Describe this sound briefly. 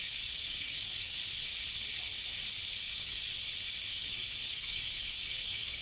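Steady, unbroken high-pitched insect chorus, a shrill drone without pauses.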